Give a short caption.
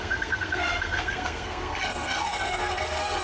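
Diesel multiple unit train running on the line.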